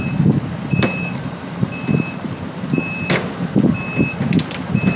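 Back-up alarm of a work vehicle beeping steadily, one high beep about every second. Under it is a low, uneven engine rumble, with a few sharp knocks or clanks, including a quick cluster near the end.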